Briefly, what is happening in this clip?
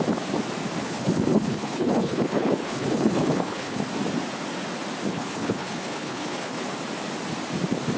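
Iguazu Falls' cascades and rapids producing a loud, steady rush of water.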